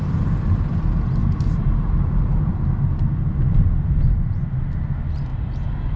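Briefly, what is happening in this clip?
A Kia K8's 2.5-litre four-cylinder petrol engine and its tyres making a steady low rumble while driving through town.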